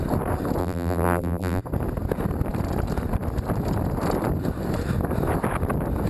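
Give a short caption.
Wind buffeting a helmet camera's microphone as a downhill mountain bike descends a dirt race track at speed, with the clatter of the bike over rough ground.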